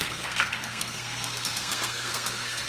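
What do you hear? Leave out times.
O scale model trolley driven by a K-Line diesel motor truck running on three-rail tubular track: a steady, busy rattle and clatter of motor, gears and wheels over a constant electrical hum.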